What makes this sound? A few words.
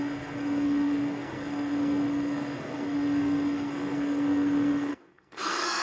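power tool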